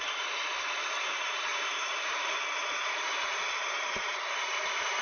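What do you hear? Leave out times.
Vacuum cleaner running steadily as its crevice nozzle sucks debris off a mixer's circuit board, with small irregular knocks as the nozzle and debris touch the components.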